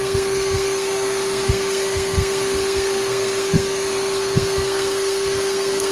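A steady hum holding one unchanging tone throughout, with a few faint, short low thumps from hands handling a headphone cable.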